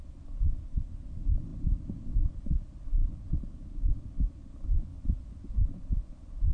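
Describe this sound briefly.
Human heartbeat: a steady, regular run of low thumps.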